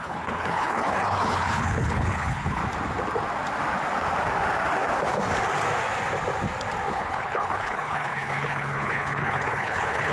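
Cars passing on a two-lane road, heard from a moving bicycle over wind rushing across the microphone. The traffic noise swells twice, and a low, steady engine hum comes in during the last few seconds.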